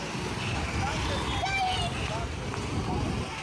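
Busy street at night: passers-by talking over the engine of a motor scooter riding past close by, which swells and is loudest about one and a half seconds in.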